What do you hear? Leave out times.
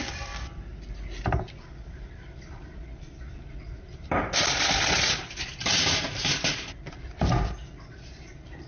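Eggs frying in a nonstick pan: a steady sizzle, with a spatula scraping and tapping the pan now and then.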